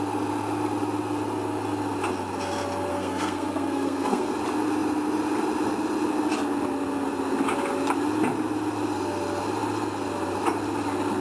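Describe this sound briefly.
Komatsu PC220 hydraulic excavator running steadily under work, a constant engine hum with a hydraulic whine that wavers slightly in pitch as the arm moves. Occasional sharp knocks and cracks come from the bucket working through brush.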